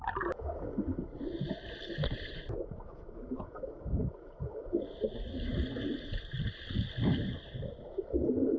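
Water gurgling and sloshing close to the microphone, with irregular splashy bursts. A steady high tone sounds twice over it: briefly about one and a half seconds in, then for about three seconds from the middle.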